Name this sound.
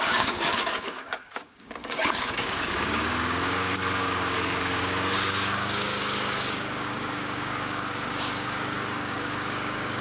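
lawn mower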